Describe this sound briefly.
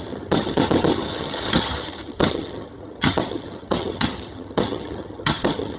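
A 300-shot firework cake firing aerial shells in quick succession.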